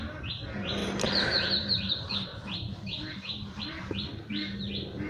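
A bird chirping over and over in a steady series of short falling chirps, about two to three a second, over a faint low hum.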